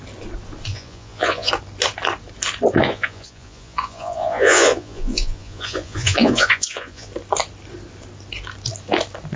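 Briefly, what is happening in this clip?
Close-miked chewing and biting of strawberry fresh cream cake and its fruit topping: a steady run of wet mouth clicks and smacks, with a few longer, noisier chewing stretches.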